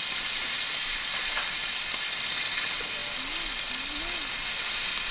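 Steady hiss of meat sizzling in a hot pan on a wood stove, together with the hiss of a Petromax HK500 kerosene pressure lantern burning close by.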